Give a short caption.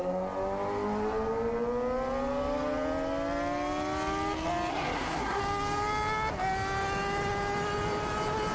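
Inline-four sport-motorcycle engine under way, heard from the rider's seat.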